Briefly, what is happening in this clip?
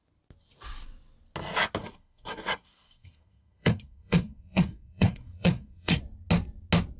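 Small hand-tool work on a workbench.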